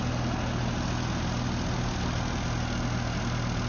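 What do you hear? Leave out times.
Turbocharged diesel engine of a New Holland 3630 tractor running steadily at a constant, fairly high throttle.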